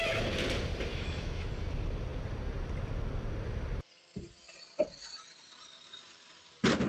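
A steady low rumble of a motorcycle engine and street traffic, cut off abruptly about three and a half seconds in. After a few faint knocks, a sudden loud bang about six and a half seconds in dies away within about a second.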